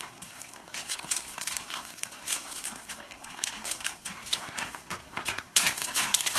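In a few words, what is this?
horse hooves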